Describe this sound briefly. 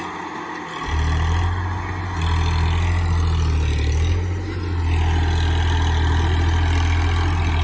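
A Massey Ferguson tractor's diesel engine labouring under load as it pulls a three-bottom mouldboard plough through the soil.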